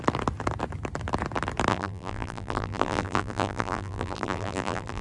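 Raindrops of a light rain tapping on an open umbrella held overhead: a dense, irregular run of small taps.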